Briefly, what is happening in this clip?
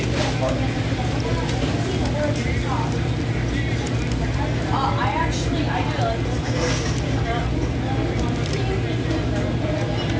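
Restaurant dining-room noise: a steady low hum under indistinct background voices, with occasional small clicks and clinks.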